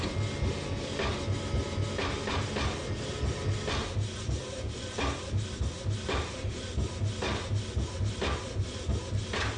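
Canon PIXMA MG3620 inkjet printer printing a black-and-white copy, the page feeding out, with a steady low hum and a light click about once a second.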